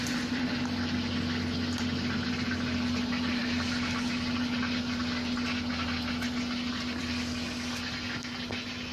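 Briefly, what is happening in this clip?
A steady mechanical hum, like a motor running, holding one even pitch, with faint rustling and a few small clicks of plant leaves being handled.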